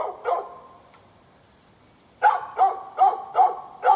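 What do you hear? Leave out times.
A dog barking repeatedly.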